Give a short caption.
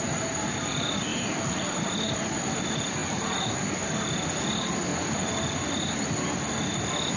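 Insects singing: a steady, high-pitched drone.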